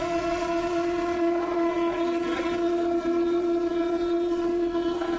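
Vande Bharat Express horn heard from inside the driver's cab: one long, loud blast at a single steady pitch that starts abruptly and is held throughout.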